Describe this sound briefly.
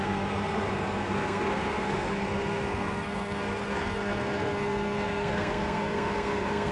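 JR 185 series electric train's MT54 traction motors growling under the car floor while running, their whine rising slowly in pitch as the train gathers speed, over steady rail and wheel rumble.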